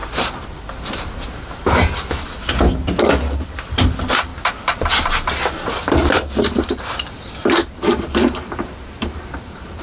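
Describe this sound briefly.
One-handed bar clamps being set and squeezed tight around a curved nosecone.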